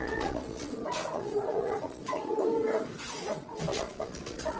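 Domestic pigeons cooing, low repeated coos.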